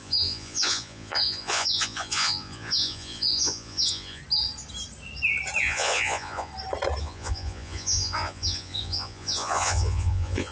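A small bird chirping over and over, two to three short high chirps a second, with a short falling squeal about five and a half seconds in and a few scattered knocks.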